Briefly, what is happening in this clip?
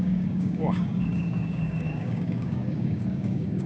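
An engine running steadily with a low, even drone.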